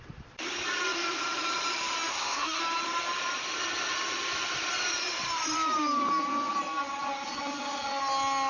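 Handheld electric router cutting a groove along a wooden board. Its motor whine comes in abruptly about half a second in, then runs steadily and dips briefly in pitch around the middle as the bit takes load.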